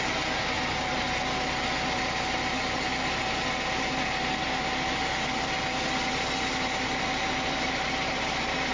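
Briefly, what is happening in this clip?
Sawmill band saw running and cutting lengthwise through a teak log: a steady machine noise with a high, even whine.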